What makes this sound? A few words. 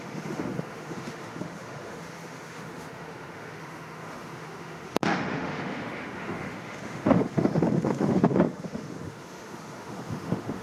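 naval gun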